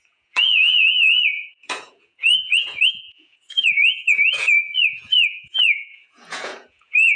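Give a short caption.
A person whistling over and over to call animals: short runs of three or four quick falling whistles.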